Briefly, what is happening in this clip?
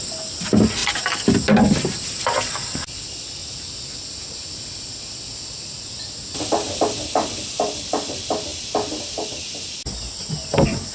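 Insects chirring steadily in the background, with scattered knocks and clicks of bamboo poles being handled and tied against a log roof frame.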